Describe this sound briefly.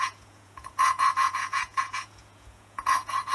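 A poppet valve being hand-lapped into its seat in a 1978 Honda XL250S cylinder head, turned back and forth on a lapping stick.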